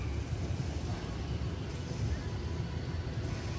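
Outdoor street ambience: a steady low rumble like traffic, with faint voices mixed in.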